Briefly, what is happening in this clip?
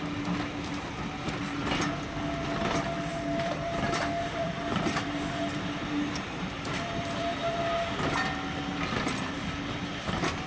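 Heritage railway passenger coaches rolling past, their wheels clicking over the rail joints again and again over a steady rumble.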